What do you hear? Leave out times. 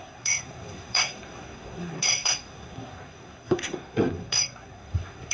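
Drinking glasses clinking.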